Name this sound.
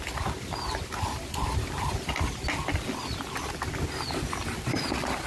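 bird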